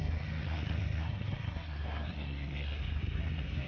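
Toyota Land Cruiser 80-series engine running at low, steady revs as the truck crawls slowly over a steep dirt slope.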